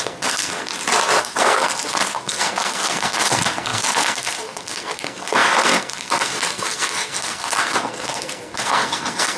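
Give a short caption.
Yellow padded paper mailer being handled and opened by hand.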